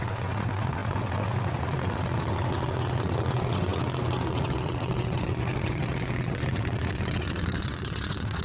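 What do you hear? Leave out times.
Funny car engine running at idle with a steady low rumble.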